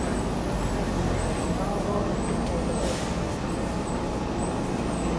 Metro Center Station DC
Flute player, metro train, commuter crowds
Washington, DC, USA, 16 September